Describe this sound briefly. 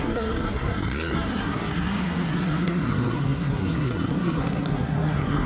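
Alta Redshift MXR electric dirt bike being ridden hard, its electric motor whine rising and falling with the throttle over a constant heavy rush of wind and riding noise.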